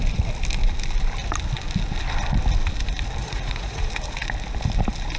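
Underwater sound picked up by a camera in its housing on a reef dive: a steady faint hiss with a few scattered sharp clicks and taps.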